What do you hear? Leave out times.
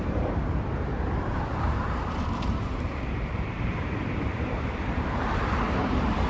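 Jet engine noise from a Boeing 737-300's CFM56 turbofans passing low on its landing approach.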